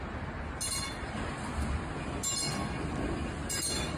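1944 PCC streetcar rolling slowly on its rails with a steady low rumble. Three short, high metallic clinks come from the wheels and track, about every second and a half.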